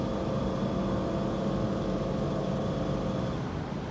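A steady mechanical hum with a low rumble and a few faint constant tones, unchanging throughout.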